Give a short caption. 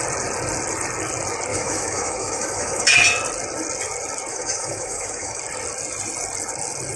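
A pot of rice bubbling and hissing as it simmers, with a few short clicks and knocks as whole stuffed brinjals are pushed down into it.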